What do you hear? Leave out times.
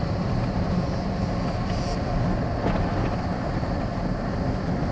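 Steady road and engine noise of a car being driven, a low rumble with a faint hiss over it.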